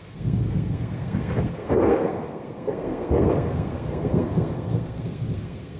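A roll of thunder over steady rain. The rumble swells about half a second in, peaks loudly twice near the middle, and dies away toward the end.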